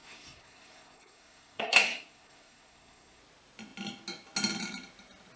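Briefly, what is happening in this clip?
A wooden spoon clinking and scraping in a glass jar of fermented grated apple mash, with a few sharp knocks.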